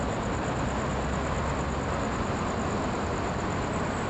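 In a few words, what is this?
traffic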